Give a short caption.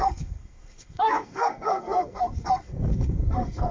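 A dog yipping and barking in a rapid series of short, high calls, with softer yelps later on, over a low rumbling noise.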